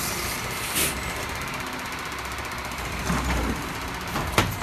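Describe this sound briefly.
A Peterbilt side-loading garbage truck's diesel engine runs steadily with a constant whine while its hydraulic automated arm lifts and dumps a trash cart.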